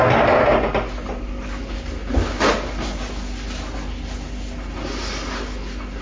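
Rustling and tearing of kitchen paper as a sheet is pulled off a roll, then a single sharp knock about two and a half seconds in.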